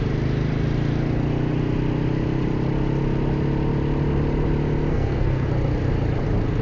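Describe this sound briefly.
ATV engine running under way on a dirt track, its pitch falling and rising with the throttle.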